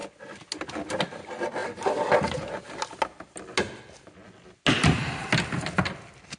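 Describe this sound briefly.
Hand tools clicking and knocking against metal while undoing bolts on a bracket at the top of a gearbox. The clicks come irregularly.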